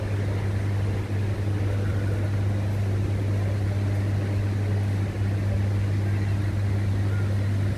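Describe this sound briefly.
A steady, unbroken low mechanical hum, like an engine or machine running at a constant speed, over a background wash of outdoor noise.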